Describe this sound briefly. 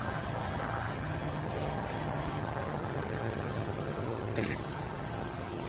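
Cicadas droning steadily.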